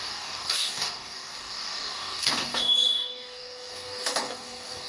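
SYP rice cake popping machine running: a steady mechanical hum broken by a sharp clack roughly every two seconds as the press cycles.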